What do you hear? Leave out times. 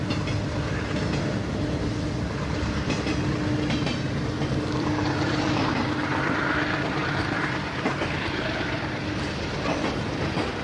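HO-scale model train rolling past close by: a steady hum, with the wheels clicking over the rail joints and turnouts.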